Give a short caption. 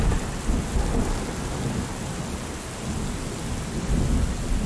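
Steady rain hiss with rolling thunder.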